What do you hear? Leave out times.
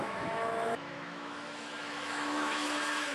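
Austin Mini Cooper S Mk1's 1275 A-series four-cylinder engine running hard on track, its revs climbing and dropping with gear changes.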